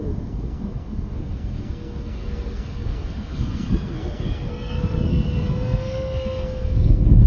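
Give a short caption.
Electric motor and propeller of an E-Flite 1.2 m P-47 Thunderbolt RC model flying on a 4S battery, whining through several low passes.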